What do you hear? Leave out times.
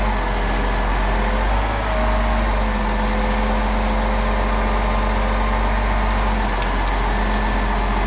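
Grapple truck's diesel engine running steadily while its knuckle-boom loader works, the pitch dipping slightly a few times.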